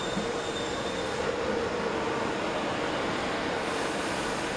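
Metro-North M8 electric multiple-unit commuter train rolling alongside the platform as it pulls into the station: steady rumble of wheels on rail with a constant mid-pitched tone, and a brief high squeal in the first second.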